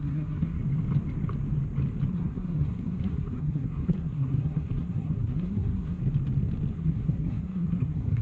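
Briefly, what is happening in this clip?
OO gauge model train, a Black 5 locomotive with a train of vans, running along the track.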